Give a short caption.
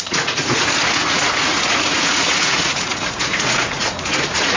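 Clear plastic egg cartons being handled and opened.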